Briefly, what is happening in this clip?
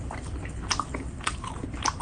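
Close-miked mouth sounds of a person chewing a slice of pizza: soft, wet clicks and smacks.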